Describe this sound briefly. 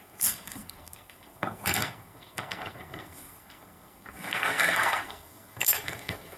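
Plastic K'nex rods and connectors clicking and snapping together, and pieces tapped and set down on a wooden tabletop: scattered sharp clicks and taps.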